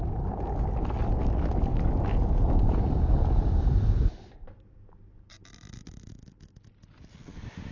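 A loud rushing, rumbling noise that builds for about four seconds and cuts off suddenly, followed by quieter scattered clicks.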